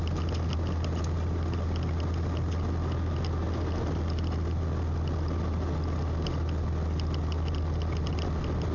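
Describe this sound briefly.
Car driving along a wet road, heard from a camera mounted on the outside of the car: a steady low drone of engine and road noise with scattered small ticks and crackles throughout.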